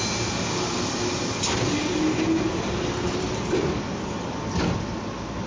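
Keihan Electric Railway train standing at an underground platform with its doors closing: a sharp clunk about one and a half seconds in, a low hum for about two seconds, then more clunks, all over the car's steady equipment noise.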